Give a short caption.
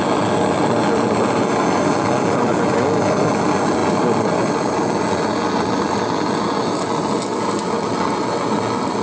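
Handheld butane canister gas torch burning with a steady hiss while its flame heats a small metal spinner drum.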